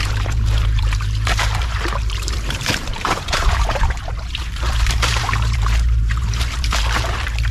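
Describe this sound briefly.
Water splashing and sloshing in irregular bursts, over a steady low rumble.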